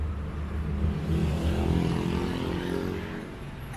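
Motor vehicle engine running close by: a low rumble that fades after about a second and a half, then an engine note rising in pitch as a vehicle accelerates, over street traffic noise.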